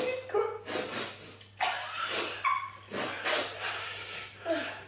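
A person breathing in sharp, hissing breaths about once a second, with short whimpers, from a mouth burning with hot pepper.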